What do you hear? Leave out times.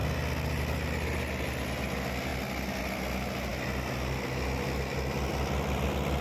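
Two Mahindra diesel tractors working hard under load: a 585 DI XP Plus hauling a fully loaded trolley, with an Arjun 555 pushing it from behind.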